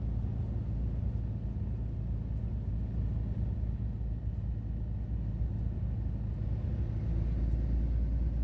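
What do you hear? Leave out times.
Interior noise of a Volvo 8500 B12BLE city bus cruising on a motorway: a steady low engine drone mixed with tyre and road noise.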